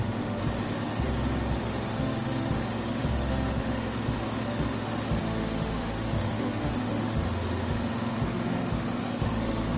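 Industrial car shredder running steadily as a car is fed into it: a constant low engine drone under dense, even mechanical noise, with no distinct crunches or bangs.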